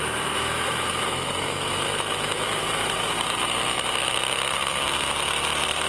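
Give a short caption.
AJS 650 CSR parallel-twin engine pulling along the road, heard from the rider's position with wind rush.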